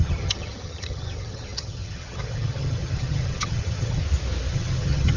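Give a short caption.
A person chewing a mouthful of cooked red ants.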